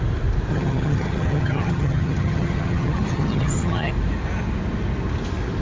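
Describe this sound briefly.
Nissan Xterra crawling along a rough, rutted dirt trail, heard from inside the cab.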